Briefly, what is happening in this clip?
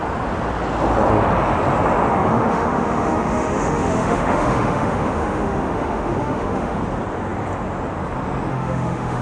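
Street traffic.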